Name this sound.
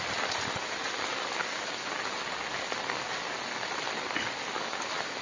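rain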